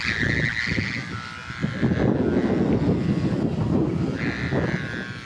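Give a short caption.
Kite hummer buzzing in the wind.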